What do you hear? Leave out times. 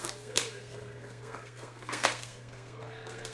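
Trading-card pack wrappers being torn open and crinkled by hand, in several short bursts of crinkling, over a steady low hum.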